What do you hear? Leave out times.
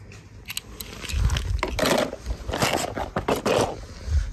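Handling noise from small toy cars being picked up and set down on a stone surface.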